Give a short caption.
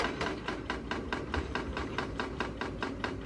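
Excavator-mounted hydraulic breaker hammering rock in a rapid, even stream of blows over a steady diesel engine drone.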